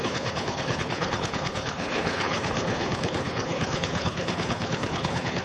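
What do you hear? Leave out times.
Excavator-mounted hydraulic breaker hammering concrete in rapid, steady blows without a pause, over the steady running of the machine's diesel engine.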